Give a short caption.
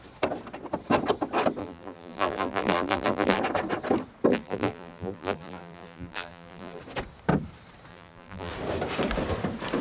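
A ratchet wrench clicking in several quick runs with pauses between them, as the hood's hinge bolts are loosened.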